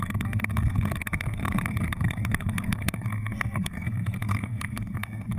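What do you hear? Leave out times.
Mountain bike rolling over a muddy dirt trail, heard through a handlebar-mounted action camera: a loud, steady low rumble of tyre, frame vibration and wind, with a constant fine rattle.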